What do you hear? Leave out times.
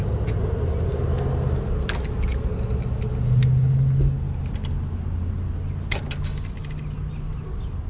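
A steady low rumble runs under scattered sharp clicks and metallic clinks as heavy service cables are handled and fed toward the main breaker's lugs.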